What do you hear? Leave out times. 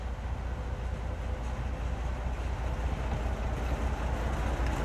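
Lxd2 narrow-gauge diesel locomotive pulling its train away, its engine running steadily and growing louder as it approaches and passes.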